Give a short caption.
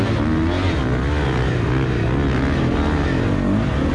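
Off-road dirt bike engine revving up and down without let-up under racing throttle.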